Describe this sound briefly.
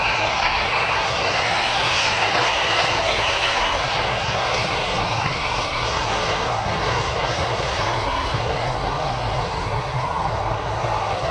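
Airbus A320-200's twin jet engines running at low taxi thrust as the airliner taxis and turns onto the runway: a steady, continuous whining rush over a low rumble.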